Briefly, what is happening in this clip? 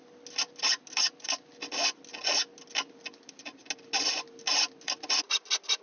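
Saw file rasping across the steel teeth of a Sandvik crosscut handsaw as the teeth are sharpened, in evenly spaced strokes.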